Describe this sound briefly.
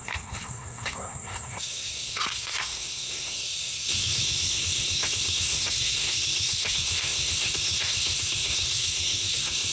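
Machete chopping at a bamboo shoot: a string of sharp chops.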